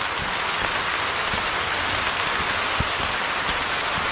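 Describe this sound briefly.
Steady monsoon rain falling on grass, leaves and crops, an even hiss with a few faint light taps.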